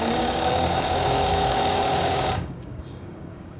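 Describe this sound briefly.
Industrial overlock (pico) machine sewing a test edge on fabric.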